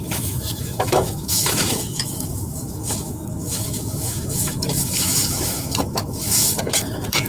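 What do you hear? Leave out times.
Metal hand tools and parts clinking and clicking during work on a car engine.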